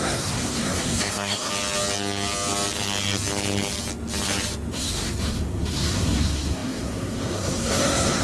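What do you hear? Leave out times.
Handheld laser rust-cleaning gun working over a rusted steel grate: a steady buzz with a hiss and crackle as the rust is burned off.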